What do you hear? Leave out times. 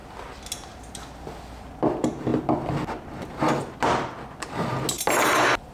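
Pliers prying and knocking at the stuck lid of a small paint can: a run of sharp clicks and knocks.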